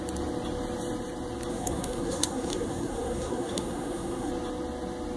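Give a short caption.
Steady electrical hum with a thin constant tone, broken only by a few faint light clicks.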